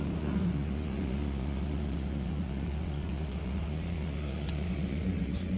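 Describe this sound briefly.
Boat outboard motor running steadily with the boat underway, a constant engine hum over rushing water and wind noise.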